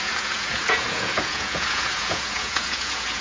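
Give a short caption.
Beef and onions sizzling steadily as they are stir-fried in a hot pan, with irregular sharp clicks of a utensil against the pan as the food is tossed.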